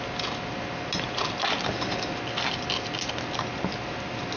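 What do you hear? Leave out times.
Baby squirrel rummaging through food pieces in a plastic bowl: scattered clicks, crackles and short rustles.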